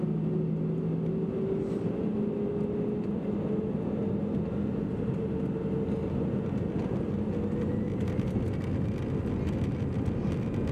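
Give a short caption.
Airbus A320 jet engines heard from inside the cabin over the wing, running at low taxi power: a steady rumble and hum.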